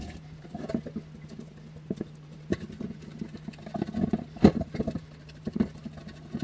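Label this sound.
mixing bowl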